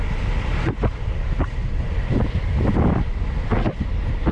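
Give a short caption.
Wind buffeting the GoPro Hero 11's microphone on a fast bicycle descent: a loud, gusty low rumble with irregular surges.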